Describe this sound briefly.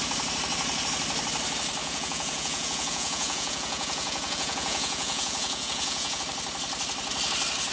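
Stationary single-cylinder diesel engine running steadily and driving a band-saw mill.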